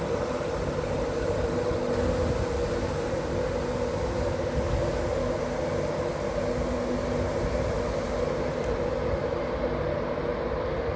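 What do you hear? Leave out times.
LNER Class 91 25 kV electric locomotive 91131 pulling out, with the steady hum of its electrical equipment over low rumbling noise as it moves away.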